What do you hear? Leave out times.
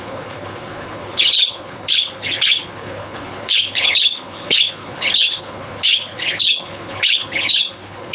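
Pet budgerigar chirping.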